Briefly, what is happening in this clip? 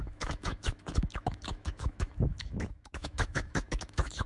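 A small dog's paws and claws scrabbling and knocking against a wooden door as it jumps at it.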